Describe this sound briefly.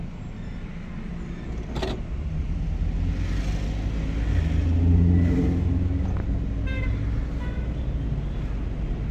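Car driving in traffic heard from inside the cabin: a steady low rumble of engine and tyre road noise.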